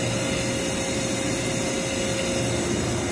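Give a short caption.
Doosan HP 4000 II horizontal machining center running, a steady hiss over a hum.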